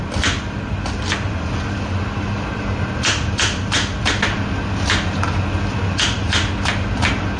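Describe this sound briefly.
A kitchen knife slicing red onion and ginger on a plastic cutting board.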